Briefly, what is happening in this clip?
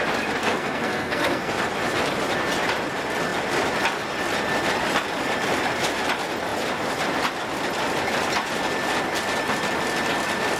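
Belt-and-pulley drive machinery under a steam-powered sawmill running: large flywheel, pulleys and long drive belts turning. The result is a continuous dense clatter of rapid ticks with a thin steady whine.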